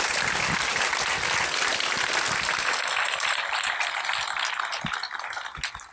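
Audience applauding, the clapping slowly fading and dying away near the end.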